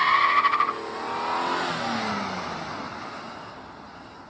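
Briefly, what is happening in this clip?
Car tyres squealing as a sedan slides through a tight turn on asphalt.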